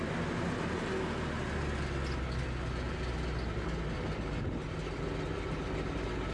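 Engine of an AP-4014 loader running steadily while its boom is brought against a trailer side board. The low hum grows stronger about one and a half seconds in, as if it is taking load.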